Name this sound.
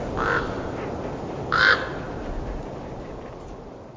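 bird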